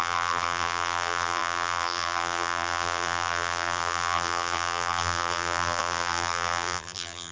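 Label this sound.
tractor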